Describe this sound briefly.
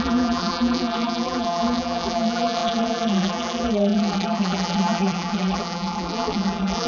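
Pro stock diesel pickup's engine held at high revs under full load while pulling a weighted sled, its pitch steady with slight wavering.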